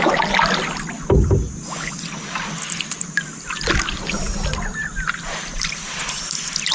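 A canoe being paddled on calm water: irregular paddle strokes swishing through the water, with scattered small clicks and drips between them.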